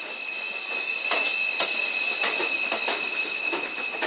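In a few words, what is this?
subway train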